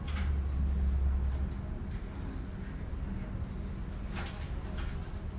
Flushing, Queens, NY, USA - Queens Library Quiet Room 2
Inside The Queens Library (main branch) "Quiet Room" designated for studying and reading.